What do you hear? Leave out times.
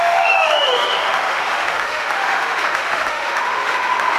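Audience applauding, with a few voices calling out.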